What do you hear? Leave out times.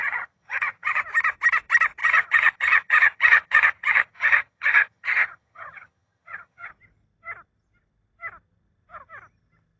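Male grey francolin calling.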